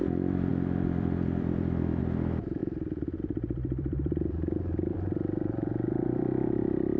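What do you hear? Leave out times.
KTM 390 Duke's single-cylinder engine riding under load through an SC-Project exhaust with the dB killer removed.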